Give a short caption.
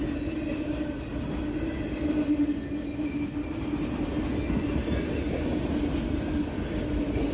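A string of autorack freight cars rolling past at speed: a steady rumble and rattle of steel wheels on rail, with a continuous drone.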